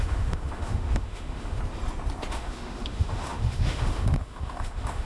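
Wheels of a loaded hand cart rolling over a concrete drive, a steady low rumble broken by irregular clicks and knocks.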